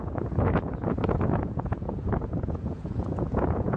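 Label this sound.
wind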